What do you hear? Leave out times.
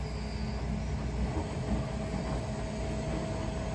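John Deere 245 excavator's diesel engine running under load with a steady whine as the bucket digs into the soil of the hole.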